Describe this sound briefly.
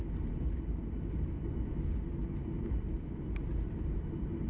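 Boeing 737's CFM56 turbofan engines running steadily as the airliner taxis, heard from inside the cabin as an even low rumble with a steady hum over it.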